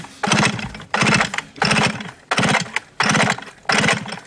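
Old 1950s Swedish two-stroke chainsaw being pull-started, about two quick pulls a second, each one turning the engine over with a short clattering whirr without it catching. It is a hard start, which the owner puts down to fuel not getting through because something is blocked.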